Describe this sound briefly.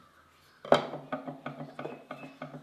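A metal ladle knocking and scraping in a terracotta pot while brined amla (Indian gooseberries) are scooped out.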